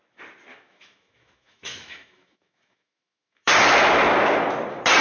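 Two pistol shots about a second and a half apart, very loud with a long echoing tail in the indoor range hall, after a few fainter knocks and movement noises.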